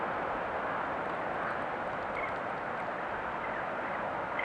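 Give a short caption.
Steady rushing of the River Eden in flood.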